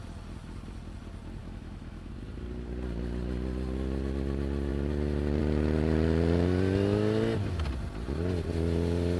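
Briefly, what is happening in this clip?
Suzuki Hayabusa GSX1300R inline-four with a TechSurf carbon muffler. It runs at a low steady cruise.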